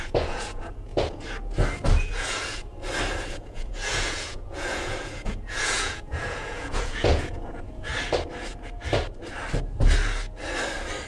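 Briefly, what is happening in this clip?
A man panting and gasping in quick, repeated breaths during a set of Navy SEAL burpees, with a few thuds as he lands on the floor.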